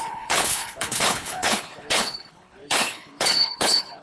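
Rapid pistol fire in a practical shooting stage: about a dozen sharp shots in quick strings, some spaced a quarter to half a second apart and some in fast pairs. Several shots are followed by a brief metallic ring from steel targets being hit.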